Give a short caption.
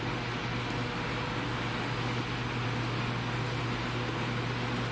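Five-colour flexo printing and die-cutting carton machine running: a steady mechanical hum with a thin steady whine above it.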